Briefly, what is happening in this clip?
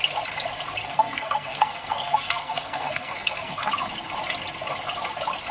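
Steady trickling, bubbling water in a small tank.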